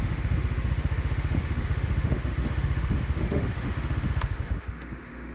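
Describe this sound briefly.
Case IH tractor's diesel engine running steadily under load as it pulls a roller crimper through a tall standing cover crop.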